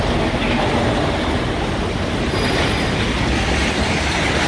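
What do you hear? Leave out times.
Steady rumble and clatter of heavy scrapyard machinery, with a few faint held tones over it.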